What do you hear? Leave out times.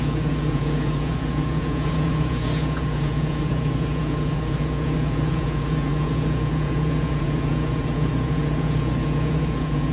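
A few sharp clicks and knocks.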